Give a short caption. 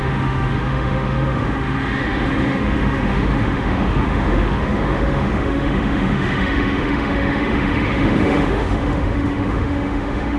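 Onboard running sound of a JR East E231-series 0 commuter train, heard in motor car MoHa E231-138: a loud rumble of wheels on rail and the car body, with steady humming tones from the traction motors.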